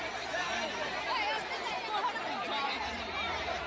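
A large crowd's voices: many people talking and calling at once in a dense, steady babble.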